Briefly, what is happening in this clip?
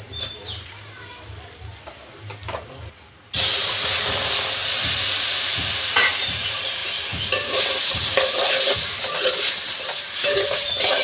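Chicken pieces frying in a hot wok of spiced oil.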